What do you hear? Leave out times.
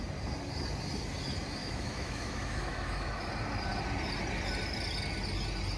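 Hitachi Class 802 bi-mode passenger train arriving at a station platform and slowing to a stop. Its wheels rumble steadily over the track.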